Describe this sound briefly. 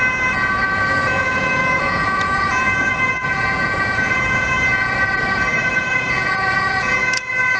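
Dutch ambulance siren sounding as the ambulance drives on an emergency run, its tones switching back and forth between two pitches.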